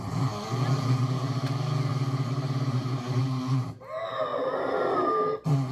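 A low, buzzing, growling vocal drone played through a loudspeaker. About three and a half seconds in it breaks off abruptly into a second and a half of higher, wavering, gliding tones, then the drone comes back.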